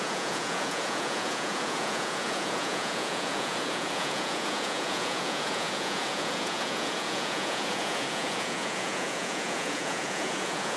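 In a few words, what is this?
hailstorm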